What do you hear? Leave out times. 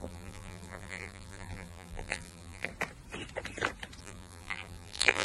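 A cat chewing and biting at a plastic treat packet: faint, scattered clicks and crinkles.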